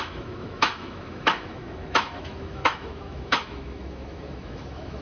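A hammer striking in an even rhythm, about one and a half blows a second: seven sharp blows that stop about three and a half seconds in, over a low steady rumble.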